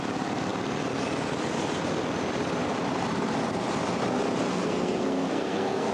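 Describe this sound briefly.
Motorcycle engine running at speed under heavy wind rush.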